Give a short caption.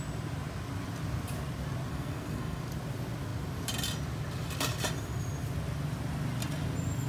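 Steady low rumble of street traffic, with a few sharp clicks of metal tongs against a stainless steel bowl as chopped roast pork is scooped into a baguette.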